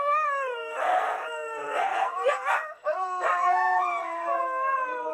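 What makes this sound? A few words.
dog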